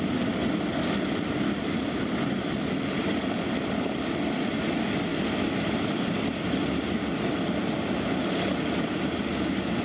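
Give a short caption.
Martin Mars flying boat's four Wright R-3350 eighteen-cylinder radial engines and propellers running as it taxis on the water, a low, even drone that holds steady throughout.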